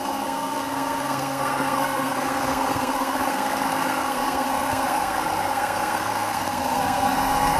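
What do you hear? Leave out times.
Vintage Dominion box fan running loudly on worn-out motor bearings, giving a steady whine of several tones.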